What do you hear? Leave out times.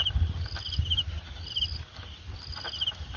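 Outdoor ambience.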